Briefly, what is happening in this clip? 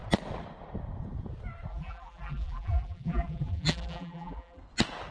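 Footsteps pushing through dry brush and leaf litter, with a string of sharp twig and branch snaps. Beagles bay faintly in the distance, and wind rumbles low on the microphone.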